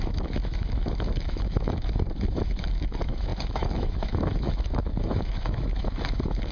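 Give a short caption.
A mountain bike rolling fast down a dirt woodland trail, heard through a seatpost-mounted camera: a constant rumble of wind buffeting and tyres on the ground, with many small knocks and rattles from the bike over the rough surface.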